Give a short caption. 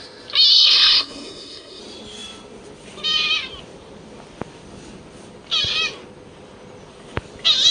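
Domestic cat meowing repeatedly.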